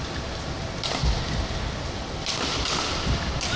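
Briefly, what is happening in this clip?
Badminton rally.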